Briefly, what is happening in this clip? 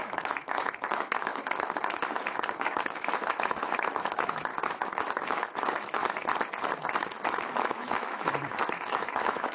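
Audience applause, many people clapping steadily and without a break throughout.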